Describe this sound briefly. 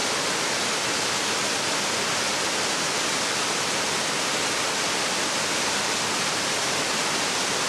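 Waterfall cascade rushing steadily, white water pouring over rock in an even, unbroken noise.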